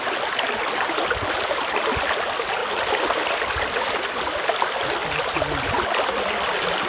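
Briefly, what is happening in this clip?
Shallow river flowing steadily.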